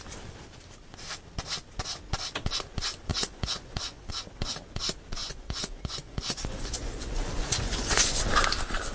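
Sanding stick rubbed back and forth on a small plastic model part in steady short strokes, about four a second, sanding off the nub left by the sprue gate. Near the end come louder rubbing and handling noises.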